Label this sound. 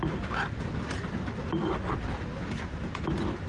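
kitchen utensils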